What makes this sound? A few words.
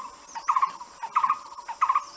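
car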